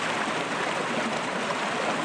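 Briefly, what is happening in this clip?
Mountain stream in winter, water rushing steadily over and between rocks under shelves of ice.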